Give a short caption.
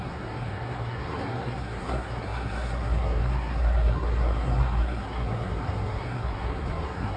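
Mitsubishi passenger lift: a few clicks.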